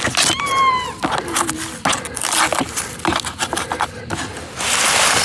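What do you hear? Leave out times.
Scattered rustles and clicks from handling a cardboard fireworks cake box on grass.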